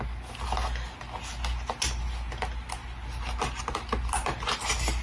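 Hands handling packaging: faint, light clicks and rustles at irregular intervals, as the box is checked for anything left underneath.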